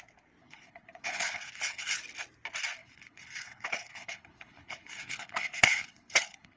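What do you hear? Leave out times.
Plastic Umarex H&K UMP airsoft replica being handled: bursts of rattling and clattering.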